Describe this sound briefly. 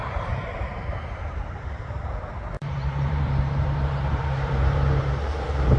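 Heavy trucks' diesel engines droning as they pass on the highway, with tyre and road noise.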